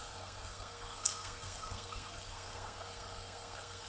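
Steady background hiss with a faint electrical hum, and one short sharp click about a second in.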